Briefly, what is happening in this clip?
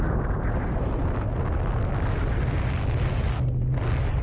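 Airflow from paraglider flight buffeting the microphone of a selfie-stick action camera: a steady low rumble.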